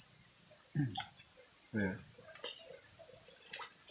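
Steady high-pitched drone of forest insects in two constant bands, with two brief low-pitched calls about one and two seconds in.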